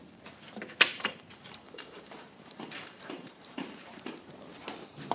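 Chalk tapping and scratching on a blackboard as a formula is written out: irregular sharp taps, the loudest about a second in.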